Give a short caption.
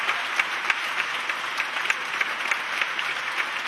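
Concert audience applauding: steady, dense clapping from many hands.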